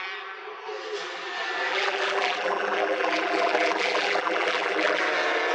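Several racing motorcycles at high revs, their engine whines overlapping and shifting in pitch as they go through corners; the sound dips about half a second in, then rises again as they accelerate.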